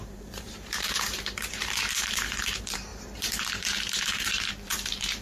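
Thin clear plastic packaging film crinkling as it is handled, in two bursts of about two seconds each.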